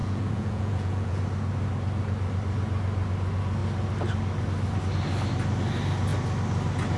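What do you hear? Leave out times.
A steady, low engine drone that grows gradually louder.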